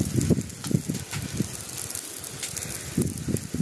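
Dry grass and banana plants burning with a light, irregular crackle, under uneven low gusts of wind buffeting the microphone.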